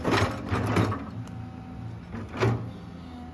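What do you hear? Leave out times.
Komatsu PC200-3 excavator's diesel engine running steadily, with two loud bursts of scraping as the steel bucket drags across dry soil.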